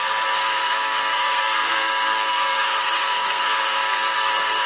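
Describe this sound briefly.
Air spray gun running steadily, compressed air hissing through the nozzle with a fixed high whistle, as gloss melamine lacquer is sprayed.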